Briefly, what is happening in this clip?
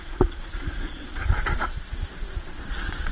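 Snowboard sliding and scraping over packed snow.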